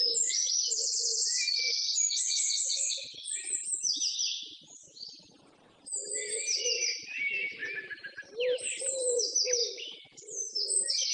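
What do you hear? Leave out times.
Songbirds chirping and singing in many short calls and quick trills.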